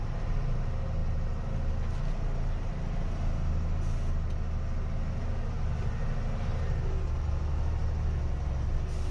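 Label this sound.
truck engine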